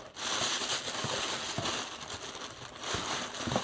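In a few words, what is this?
paper wrapping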